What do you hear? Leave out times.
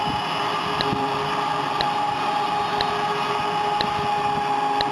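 AVG LP-60 electric band sawmill running and sawing lengthwise through a log: a steady whine from the electric drive and band blade, with a faint regular ticking.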